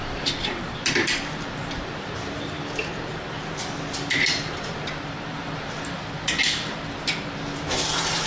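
Metal hooks clinking in short clusters as gutted salmon are hung up, over a steady low hum of room machinery. A brief rush of running water comes near the end.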